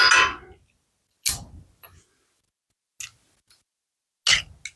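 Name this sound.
ratchet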